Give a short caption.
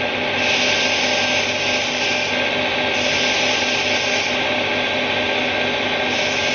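Electric knife-sharpening machine running steadily with a constant motor hum.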